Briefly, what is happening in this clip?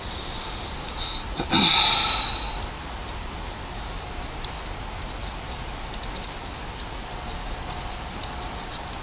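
Condor Bushlore knife whittling a thin wooden stick: scattered light scraping and clicking strokes of the blade on the wood.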